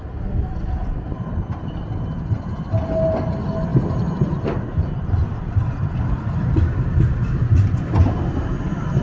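Siemens Combino tram passing close by on street track: a steady low rumble that grows louder as it draws alongside, with a brief steady tone about two and a half seconds in and a few sharp clicks from the wheels and running gear.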